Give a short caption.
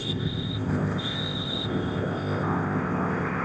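Roadside street noise: traffic rumble and a babble of voices.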